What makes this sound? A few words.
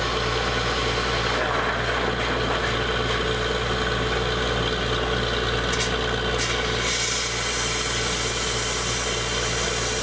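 drilling rig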